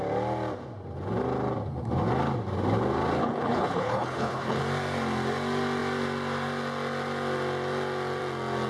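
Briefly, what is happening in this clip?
Mega truck engine revving hard in a mud pit, the pitch climbing and dropping again and again as the driver works the throttle.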